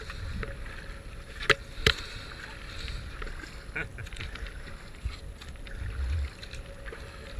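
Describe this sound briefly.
Kayak paddling on calm water: the paddle blades dipping in, splashing and dripping with each stroke.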